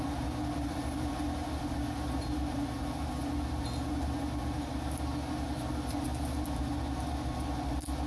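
A steady low machine hum with a faint held tone, unchanging throughout. A few faint small clicks, the clearest near the end.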